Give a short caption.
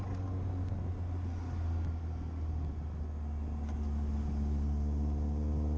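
Supercharged 1.6-litre Mazda MX-5 Miata four-cylinder, with an Eaton M45 blower, heard from inside the open-top cockpit while driven hard. The revs climb steeply several times and drop sharply after each climb.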